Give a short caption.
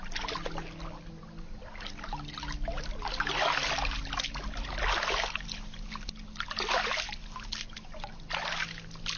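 Lake water splashing and trickling as someone standing in it scoops and stirs it with her hands.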